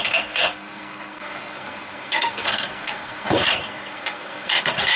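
Ceramic mugs clinking and knocking against the wire upper basket of a Miele dishwasher as they are set into the rack: four short clusters of clinks, with a duller knock about three seconds in.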